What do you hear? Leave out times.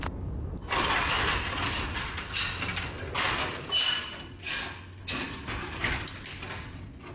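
Irregular metallic scraping and rattling as an old defrost heater rod is drawn out through a walk-in freezer's evaporator coil, over a low steady hum.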